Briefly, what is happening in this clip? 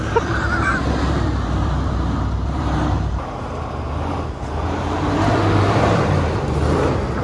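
Toyota Land Cruiser 80 Series engine running at low speed as the truck crawls up a rough dirt trail.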